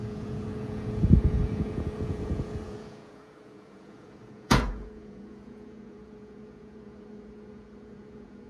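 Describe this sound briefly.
Computer case fan running with a steady whirring hum, loud enough to be the owner's complaint. It is louder and rushing.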